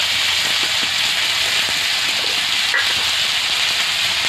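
Potato wedges frying in hot oil in an aluminium kadai: a steady sizzle, with a single sharp click about three seconds in.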